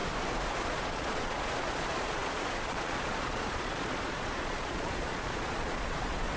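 Steady, even rushing noise with no tune, beat or voice in it.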